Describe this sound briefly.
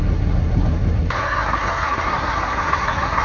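Steady truck engine sound laid over small plastic toy trucks, idling and running. It switches abruptly to a different engine sound several times.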